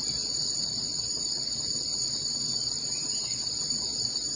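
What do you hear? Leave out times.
Insects trilling in a steady, unbroken high-pitched drone.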